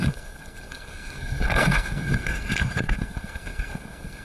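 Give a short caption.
Water splashing and sloshing, with scattered knocks and rustles, as a cast net is worked by hand in shallow water.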